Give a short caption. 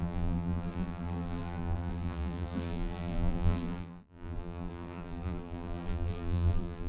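Mountain bike ridden along a dry dirt singletrack.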